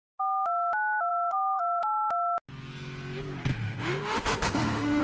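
Touch-tone telephone dialing: about eight quick beeps, each a pair of steady tones, changing pitch from one to the next. About two and a half seconds in they stop and a vehicle engine sound starts, with a whine that rises in pitch.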